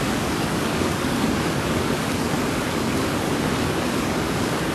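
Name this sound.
rain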